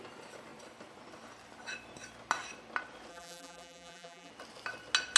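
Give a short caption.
Wooden spatula scraping toasted grated coconut out of a small nonstick frying pan into a plastic tray, with scattered clinks and knocks of pan and spatula, some ringing briefly; the loudest, sharpest knock comes late on.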